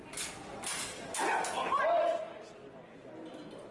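Steel rapier and dagger blades clashing several times in quick succession during a fencing exchange, with sharp clinks in the first two seconds and a short voice shout about two seconds in.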